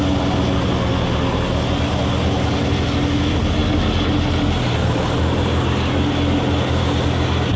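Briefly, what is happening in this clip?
John Deere tractor's diesel engine running steadily under load as it drives a rotavator through a flooded paddy field.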